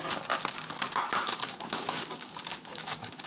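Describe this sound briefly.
A cardboard chocolate advent calendar being opened by hand: the card and its tray crinkle and crackle in a dense run of small clicks as a door is worked open.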